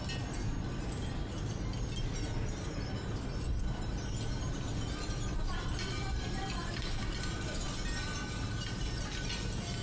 Escher Wyss, Zürich, Sound and the City - Sound and the City #16
Klangliche Intervention im Stadtraum: hohe Klingelgeräusche schärfen die Wahrnehmung für das urbane Soundscape. Unter der Viaduktbrücke ist ein vom Wind bespieltes Klangobjekt angebracht, das den urbanen Raum stark umfärbt. Der enge Strassenzug, der auf die Brücke hinführt, transportiert die Verkehrsgeräusche der Hardbrücke als tiefes Rumpeln, die Ventilatoren der nahen Kehrichtverbrennungsanlage grundieren. Die Rufe eines Kindes wirken zwischen den groben Steinwänden des Viadukts wie in einem Innenraum.
Art and the City: Franziska Furter (Mojo, 2012)
Zurich, Switzerland, July 2012